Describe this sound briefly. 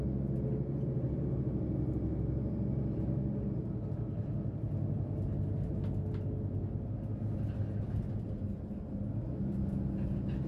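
Diesel engine of a 2008 Mercedes-Benz O530 Citaro Ü bus running steadily at idle with the bus standing still.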